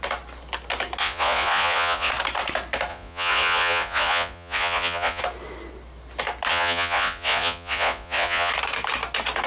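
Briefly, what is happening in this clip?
Typing on a computer keyboard.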